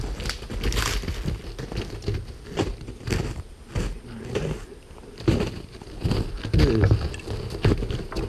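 Footsteps crunching through shallow snow in an irregular run of short crunches.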